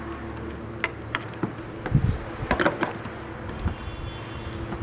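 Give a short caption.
Scattered small clicks and light knocks of wires and a tool being worked at a small circuit breaker's terminals.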